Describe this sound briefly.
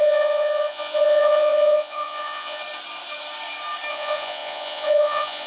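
CNC router spindle whining steadily while its profiling bit cuts a wooden door panel, with a hiss of wood being cut.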